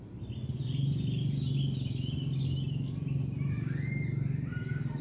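Small birds chirping and twittering, with short gliding notes, over a steady low rumble.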